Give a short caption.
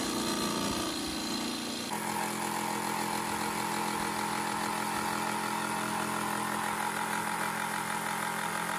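Corded jigsaw cutting through a camper's side wall, running steadily with a fast regular chatter from the blade.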